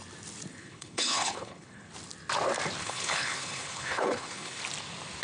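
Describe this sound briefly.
Mutton pieces frying in ghee in a large iron wok with a steady sizzle.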